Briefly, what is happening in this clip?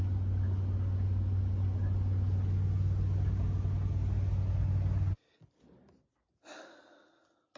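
Steady low rumble of a vehicle driving at highway speed, heard from inside the cab: engine drone and road noise together.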